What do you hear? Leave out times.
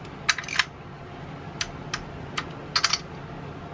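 Ratcheting wrench tightening the cylinder head bolts of a Kohler K181 engine to torque.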